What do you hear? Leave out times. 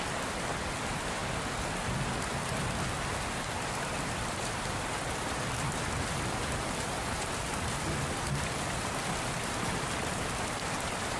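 Steady rain falling, an even hiss with occasional sharper drop clicks.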